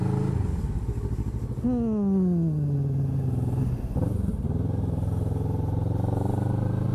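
Kawasaki ER-6n's 649 cc parallel-twin engine running while the motorcycle is ridden. About one and a half seconds in, the engine note drops steadily over about two seconds as the revs fall off, then holds steady.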